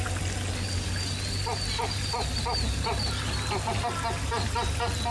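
Flamingos honking: a run of short, repeated calls, about three a second, starting about one and a half seconds in and coming quicker and louder toward the end.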